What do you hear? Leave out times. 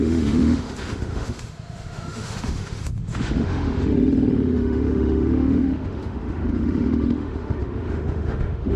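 Two-stroke dirt bike engine being ridden under constantly changing throttle, revving up and easing off again and again, with a few short drops in revs.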